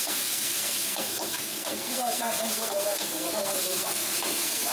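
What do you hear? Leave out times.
Stir-frying in a wok: a metal spatula scrapes and clinks against the pan at irregular strokes over a steady sizzle of onions and garlic frying in a thin sauce.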